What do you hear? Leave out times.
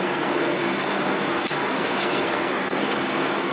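A few faint, sharp metallic clicks of needle-nose pliers gripping and bending paper clip wire.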